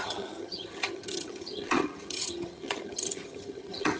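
A ratchet wrench clicks as the Mini Cooper S N14 engine is turned over by hand to check that the cam timing holds after the timing chain work. There are a few sharp clicks about a second apart, the loudest just before two seconds in.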